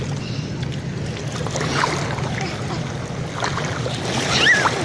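Sandalled feet wading through shallow seawater, the water sloshing and splashing at each step, over a steady rush of wind and surf. A short high cry is heard near the end.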